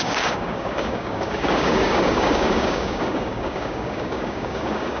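Steady rushing rumble of a moving train carriage, with a short hiss about a quarter second in.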